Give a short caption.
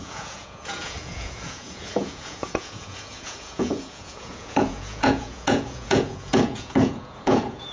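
Claw hammer driving nails through timber herringbone struts into the joists, in several runs of quick strikes separated by pauses.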